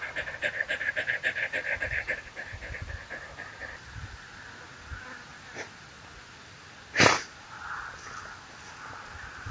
Dog shakes himself and panting. Outdoor recording.
dog, panting, shake